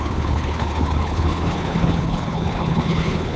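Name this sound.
dump truck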